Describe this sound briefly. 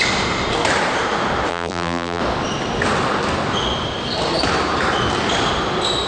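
Squash rally.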